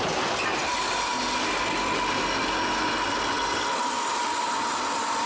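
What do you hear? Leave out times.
Automatic carton packaging line running, with the strapping machine and powered roller conveyor making a steady mechanical rattle and rumble.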